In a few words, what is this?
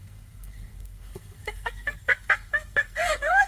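dog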